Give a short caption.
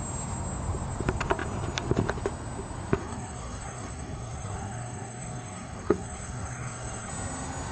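Small RC plane's brushless electric motor (Scorpion SII-2208-1100KV) and APC 9×4.7 propeller buzzing overhead, its pitch rising and falling as the throttle and passes change.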